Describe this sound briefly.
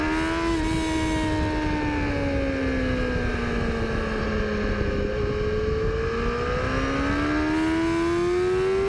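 A vehicle's engine running hard on a race circuit.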